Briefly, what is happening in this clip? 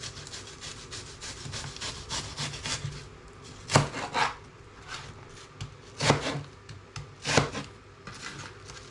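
Chef's knife slicing through a raw potato on a plastic chopping board.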